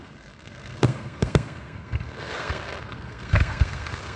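Aerial firework shells bursting overhead: a sharp bang about a second in, a quick pair just after, and a cluster of bangs near the end, with a spell of hissing in between.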